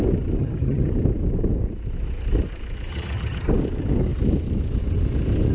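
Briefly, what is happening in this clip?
Zetor 6340 tractor's diesel engine running steadily under load, heard from inside the cab with the door open. Several short, louder rattling bursts break in over the drone.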